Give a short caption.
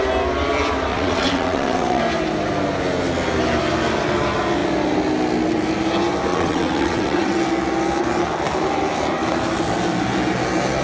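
A pack of MotoGP racing motorcycles passing at speed. Several engines overlap without a break, each rising and falling in pitch as the riders accelerate, shift and brake through the corners.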